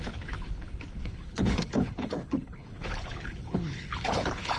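Handling knocks on a fishing kayak while a hooked fish is being played, over a steady rumble of wind and water. Two loud knocks come close together about a second and a half to two seconds in, with smaller bumps after.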